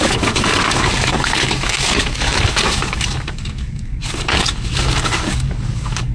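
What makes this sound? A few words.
handling noise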